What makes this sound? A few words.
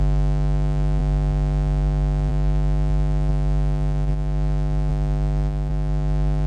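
mains hum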